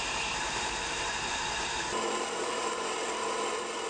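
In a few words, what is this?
power saw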